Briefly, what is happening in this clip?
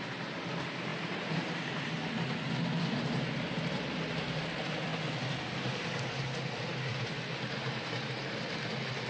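Hornby 00 gauge model trains running on the layout track.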